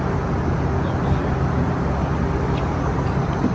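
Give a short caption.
Steady low drone of outdoor background noise with a faint hum and no distinct events.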